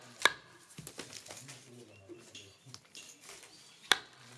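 Wooden mallet striking a wooden rammer to pack firework composition tightly down into a paper tube. Two sharp knocks about half a second apart at the start, lighter taps in between, and two more sharp knocks near the end.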